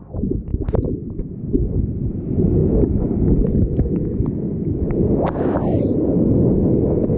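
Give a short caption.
Rushing whitewater rapids and splashing around a kayak, heard loud and close with wind buffeting the microphone. Several times the sound turns suddenly dull and muffled as water washes over the camera.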